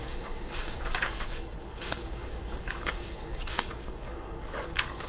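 Paper pages of a small booklet being turned and handled: a series of short rustles and soft flicks as the pages move under the fingers.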